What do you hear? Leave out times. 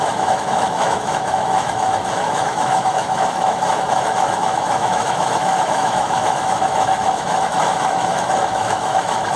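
Steady machine drone with a constant mid-pitched whine, unchanging throughout.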